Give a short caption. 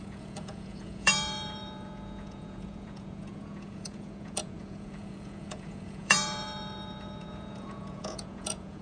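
Small antique oval four-glass regulator mantel clock striking its bell as its minute hand is turned by hand, with light ticks and clicks between.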